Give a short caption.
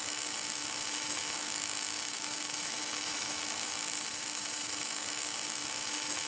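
Welding arc of an HK-11W automatic pipe-welding tractor running continuously along a steel pipe joint. It makes a steady hiss over a constant low hum, with no breaks or changes.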